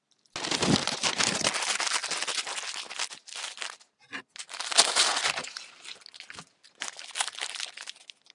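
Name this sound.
paper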